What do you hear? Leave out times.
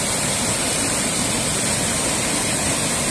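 Small rocky waterfall, water rushing and splashing over boulders into a pool, close by: a loud, steady rush.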